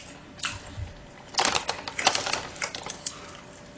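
Chewing a mouthful of gwamegi (half-dried saury) wrapped in gim and blanched seaweed: a run of short, soft wet clicks and crackles, thickest in the middle.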